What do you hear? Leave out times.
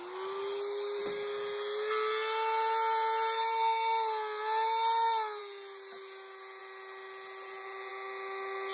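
Dremel rotary tool with a cutting wheel whining as it cuts through the folding-grip mount on an airsoft MP7's body, louder and harsher while the wheel bites.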